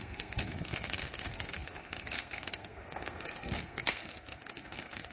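Ground fountain firework spraying sparks with a rapid, dense crackle, and one louder crack about four seconds in.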